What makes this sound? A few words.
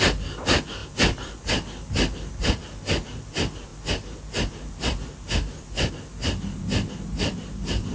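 breathing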